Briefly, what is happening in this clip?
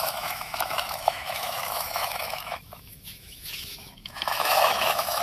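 Plastic toy train's wheels rolling and grinding over coarse sand as it is pushed by hand, in several pushes with short pauses between.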